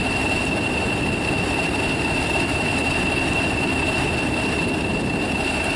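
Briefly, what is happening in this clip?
English Electric 16-cylinder diesel engine of a Class 40 locomotive idling steadily, with a constant high-pitched turbocharger whistle over the engine's rumble.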